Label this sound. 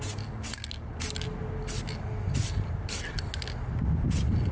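spray can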